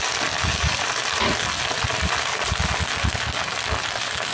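Slices of sourdough bread sizzling as they toast in a cast-iron skillet, a steady hiss dotted with fine crackles and one slightly louder crackle about one and a half seconds in.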